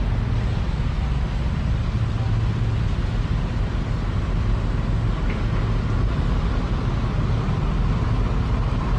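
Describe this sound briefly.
Hydraulic excavator's diesel engine running steadily, a continuous low rumble.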